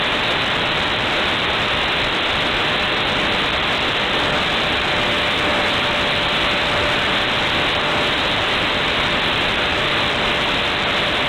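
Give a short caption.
Airflow rushing loudly over the onboard camera's microphone on an F-27C Stryker electric RC flying wing in flight, with the faint steady whine of its electric motor underneath.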